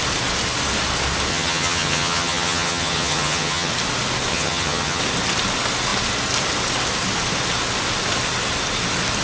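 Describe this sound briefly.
Steady rain falling as an even hiss.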